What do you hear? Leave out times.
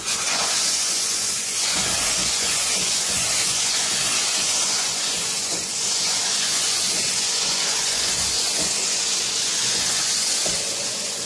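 Tomato dosa batter sizzling on a hot nonstick dosa tawa.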